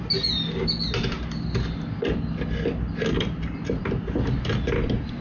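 Scattered metal knocks, clicks and creaks as a replacement MagneRide front strut assembly is pushed up into the front suspension and lined up with its mounting holes, with one sharper knock about two seconds in.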